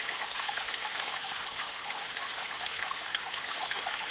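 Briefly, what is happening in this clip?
Shallow stream running steadily over stones, an even, bright rush of flowing water.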